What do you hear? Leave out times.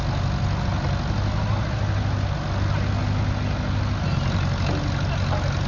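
Engine of an old Case tractor backhoe-loader running steadily while the backhoe digs.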